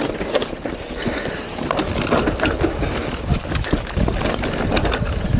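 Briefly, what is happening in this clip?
Mountain bike descending a rough singletrack: a steady rumble of wind on the microphone and tyres rolling over the ground, with frequent clicks and knocks from the bike rattling over rocks and roots.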